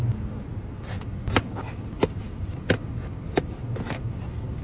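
A knife cutting down through a watermelon slice, its blade knocking on the tray five times at an even pace, over a steady low hum.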